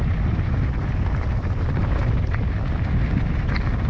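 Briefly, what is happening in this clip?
Wind buffeting a camera microphone on a moving mountain bike, over the rolling noise of the bike on the trail.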